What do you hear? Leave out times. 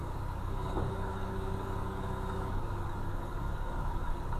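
Heavy truck's diesel engine running steadily under engine braking on a downhill grade, a continuous low rumble heard inside the cab.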